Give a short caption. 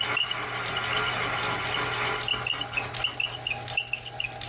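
Small metal lathe running, its tool bit cutting the hardened Morse taper shank of a drill.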